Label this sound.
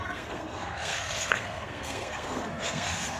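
voices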